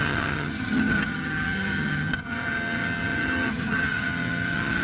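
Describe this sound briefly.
Yamaha sport quad's single-cylinder four-stroke engine under way, its pitch climbing and dropping again and again as it accelerates and shifts through the gears, with a steady high whine and rushing noise over it.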